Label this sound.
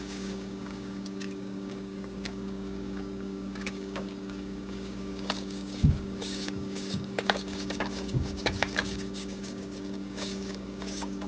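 handling noise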